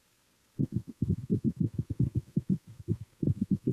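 A quick, irregular run of low thuds, about seven or eight a second, starting about a second in.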